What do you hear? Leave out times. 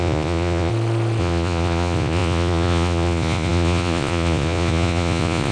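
Glasair experimental aircraft's piston engine and propeller heard from inside the cockpit, running steadily while lining up.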